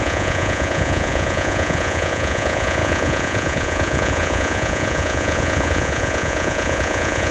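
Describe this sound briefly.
Nissan FE6 inline-six diesel truck engine idling steadily. The engine has heavy blow-by (back compression), and its running sound is being checked for the noise of a piston ring fault.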